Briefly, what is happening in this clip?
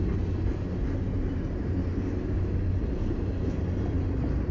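Freight train cars rolling past: a steady low rumble of wheels on rail, with occasional sharp clacks.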